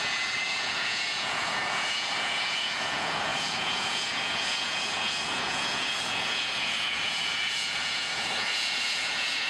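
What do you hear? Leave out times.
English Electric Lightning's twin Rolls-Royce Avon turbojets running as the jet taxis: a loud, high whine that drifts up and down in pitch over a wide rushing hiss.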